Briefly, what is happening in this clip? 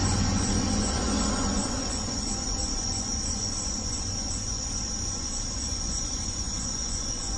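Steady high-pitched insect trilling, like crickets, running on unbroken.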